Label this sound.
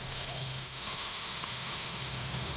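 sizzling meat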